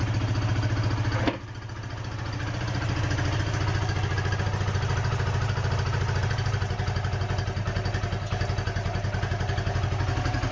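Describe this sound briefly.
Suzuki GN125's single-cylinder four-stroke engine running, freshly started after a carburettor rebuild.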